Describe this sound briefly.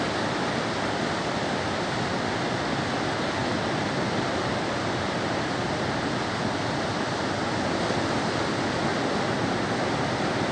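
Ocean surf breaking on the shore: a steady rush of waves with no distinct individual crashes.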